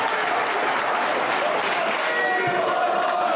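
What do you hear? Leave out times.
Football stadium crowd: a dense mass of shouting voices and applause in the stands as fans react to a shot at goal.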